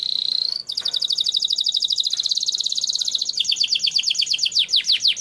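Domestic canary singing a long rolling trill. It opens with a rising whistle, then a very fast run of rapid repeated notes that gradually slows into a few separate sweeping notes before stopping abruptly near the end.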